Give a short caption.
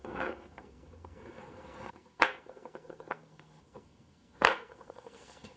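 Metal lizard figurines and a broken-off tail piece being handled and set down on a workbench: a scattered series of clinks and knocks.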